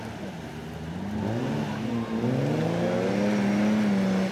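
Off-road 4x4's engine revving under load as it pushes through swampy mud and reeds. The revs climb about one and a half seconds in, dip briefly, then climb again and hold high for about two seconds before dropping near the end.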